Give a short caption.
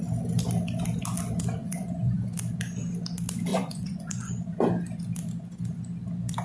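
Wooden spatula stirring a thick ground-beef and tomato sauce in a nonstick pan: soft, irregular squelches, scrapes and taps against the pan, over a steady low hum.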